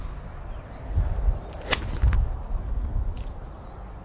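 Golf iron striking a ball: one sharp crack about two seconds in. Wind buffets the microphone with a low rumble throughout.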